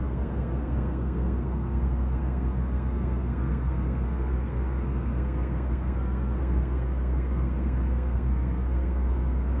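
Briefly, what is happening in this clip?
Steady cabin noise inside an Airbus A320 in flight: a deep rumble from the engines under the rush of air along the fuselage.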